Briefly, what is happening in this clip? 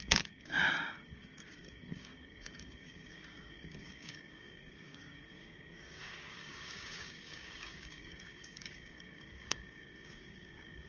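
A small fire of dry twigs and brush being lit: scattered sharp snaps and crackles and some rustling as the twigs are handled and catch. Under it runs a steady, high, two-pitched chirring of night insects.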